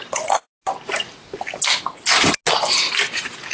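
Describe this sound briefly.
A person chewing food close to the microphone, with short, irregular mouth clicks.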